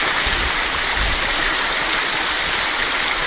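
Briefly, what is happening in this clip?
River water rushing steadily over rocks.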